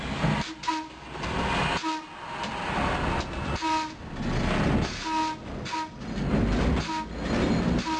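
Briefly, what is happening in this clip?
Restored electric interurban car running along the track, heard from inside its front cab: a steady rumble of the car and its wheels on the rails.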